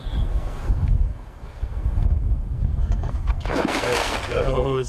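A released muskellunge splashing at the surface as it bolts off, one sharp splash about three and a half seconds in, followed by a short voice exclamation.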